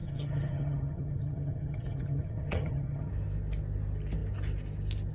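Paper cut-outs and card being handled: faint light rustles and taps, with one sharper click nearly two and a half seconds in, over a steady low hum.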